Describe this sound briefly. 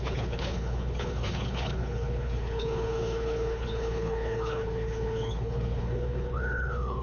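Kubota KH-60 mini excavator's diesel engine running steadily under digging load with a steady whine, and now and then clanks and scrapes of the bucket working the dirt around a stump.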